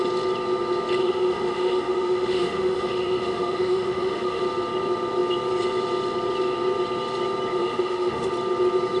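A steady hum of several held tones over a faint hiss, with a few faint short chirps now and then.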